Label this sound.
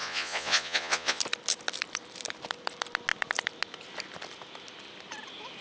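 breaking sticks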